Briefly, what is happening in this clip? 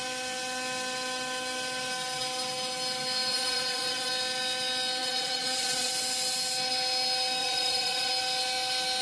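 The spindle of a home-built PrintNC Pro CNC router whines steadily while its endmill cuts the outside contour of a 6061 aluminium plate.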